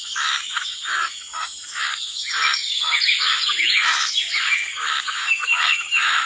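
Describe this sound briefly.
A dense chorus of frogs croaking.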